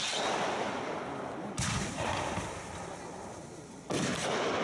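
Aerial fireworks bursting overhead: three loud bangs, at the start, just under two seconds in and about four seconds in, each trailing off over a second or so.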